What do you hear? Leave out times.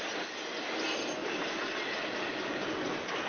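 Double-stack intermodal well cars of a freight train rolling past: a steady loud rumble and clatter of steel wheels on the rails.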